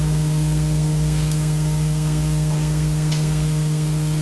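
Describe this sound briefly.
Steady electrical hum with a few fainter overtones above it, over a low rumble.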